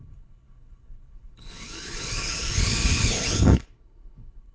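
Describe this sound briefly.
Power drill boring the two end holes of a slot through a plastic kayak seat.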